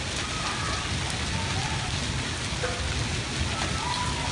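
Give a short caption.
Hail and heavy rain falling, a steady dense patter on pavement, grass and a brick ledge.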